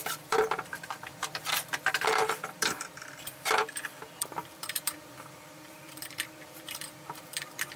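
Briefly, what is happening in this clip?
Sharp metallic clinks and scrapes as the parts of a 1955 Muratori brass-and-copper hand sprayer are handled during disassembly: the pump rod worked by hand and a screwdriver loosening a small brass valve plug.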